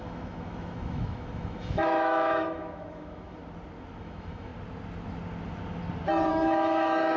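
Long Island Rail Road DM30AC diesel locomotive sounding its air horn twice, a short blast and then a longer one of nearly two seconds, as it approaches a grade crossing, with the rumble of the approaching train growing beneath.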